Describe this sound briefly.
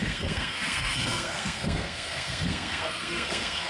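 1/10-scale electric 2WD RC buggies with 17.5-turn brushless motors racing on an indoor carpet track: a steady whine and tyre hiss, with several sharp knocks from the cars landing and hitting things. Voices of other drivers in the hall come and go over it.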